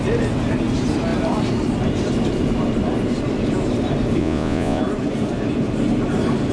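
New York City subway train running, heard from inside the car as it moves alongside a station platform: a steady rumble and rattle of the wheels and car, with passengers' voices over it.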